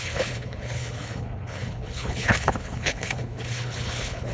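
Pages of a printed book being turned by hand: short papery rustles and rubs, the loudest about two and a half seconds in.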